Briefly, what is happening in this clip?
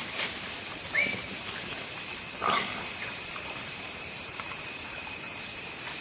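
Steady high chorus of crickets and other insects at dusk.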